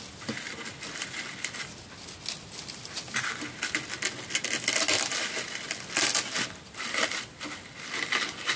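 Artificial pine picks rustling and crinkling as their stems are pushed into a floral foam block, with irregular scratchy rustles and small clicks, loudest around the middle.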